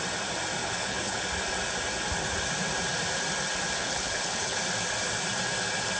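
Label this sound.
leaf blower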